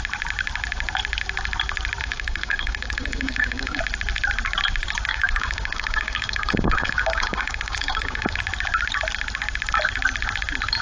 Kirkilai, Lithuania, karst lake underwater
hydrophones in the one of karst lakes of Birzai area
23 August 2015, ~16:00